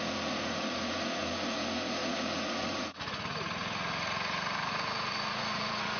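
Riding-mower engines running hard as two racing lawn tractors drive past. About three seconds in, the sound cuts abruptly to an International Harvester Cub Cadet garden tractor's engine running steadily, with a brief rise in pitch just after the cut.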